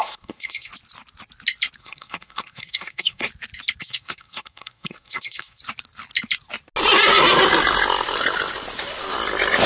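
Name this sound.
animals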